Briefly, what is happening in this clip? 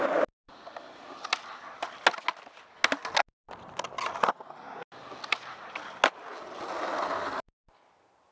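Skateboard wheels rolling over rough asphalt and concrete, a loud steady rolling noise with sharp clacks of the board's tail popping and landing.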